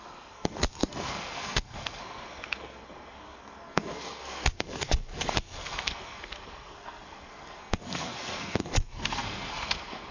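Four- to six-inch firework mortar shells going off in three clusters of sharp bangs, about four seconds apart, each followed by a crackling hiss.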